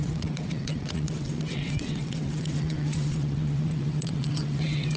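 Light metallic clicks and scrapes of a bronze grounding-rod clamp and its steel screws being handled against a copper grounding rod, with one sharper click about three and a half seconds in. A steady low hum runs underneath.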